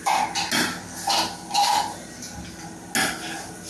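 Metal spoon clinking against a ceramic bowl while stirring a thick cream mixture: about five separate clinks, each with a short ring.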